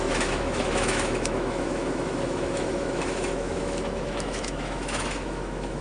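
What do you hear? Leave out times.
Interior of a city bus under way: a steady drone of engine and road noise with a held hum, and a few light rattles from the cabin.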